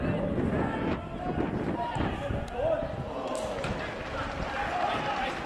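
Outdoor football match sound: wind rumbling on the microphone, with shouts from players and spectators and a couple of sharp knocks, at about one second and three seconds in.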